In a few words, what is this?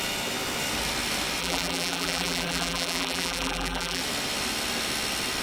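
sewing machine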